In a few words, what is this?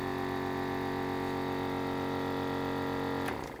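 vacuum pump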